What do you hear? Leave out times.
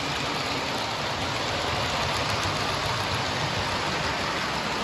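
00 gauge model trains running on the layout: a steady whirr of small motors and the rattle of wheels on the track.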